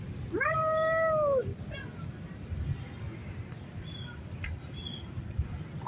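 A cat meowing once: a single call of about a second that rises, holds level, then drops away.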